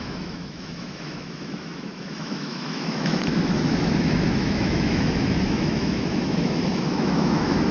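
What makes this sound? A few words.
surf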